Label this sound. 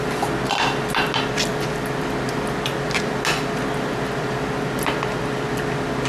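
knife chopping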